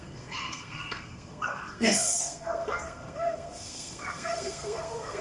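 German Shepherd puppy whining in high notes that waver up and down in pitch through the second half, after one short, sharp, loud sound about two seconds in.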